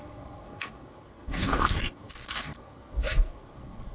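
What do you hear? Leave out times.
Metal spatula scraping and smoothing cream makeup in a plastic pot: short scraping strokes, one after another with brief pauses.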